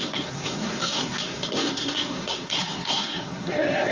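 Metal ladle and spatula clanking and scraping against an iron wok as stir-fried noodles are tossed, with irregular sharp metallic strikes.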